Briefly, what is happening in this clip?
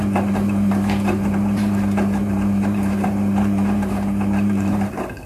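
Midea front-loading washing machine turning its drum in the wash tumble.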